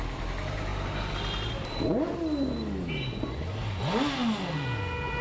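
Kawasaki Ninja 1000's inline-four engine ticking over, blipped twice: each rev climbs quickly and drops back over about a second.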